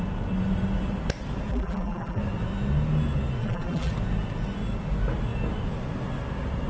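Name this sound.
rumble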